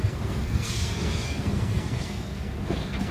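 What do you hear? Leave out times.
Open-sided vintage streetcar running along its track: a steady low rumble of wheels on rail with clicks.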